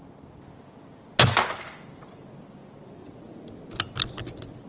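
Air rifle shot: a sharp crack with a second crack a split second later, the pellet striking the rat. About two and a half seconds later comes a quick run of smaller sharp clicks.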